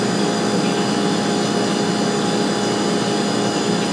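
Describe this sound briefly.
Steady electrical hum with faint hiss underneath: the recording's background noise, with nothing else standing out.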